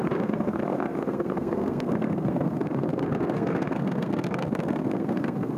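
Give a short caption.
Falcon 9 first-stage engines roaring during ascent: a steady, crackling rumble that holds at one level without a break.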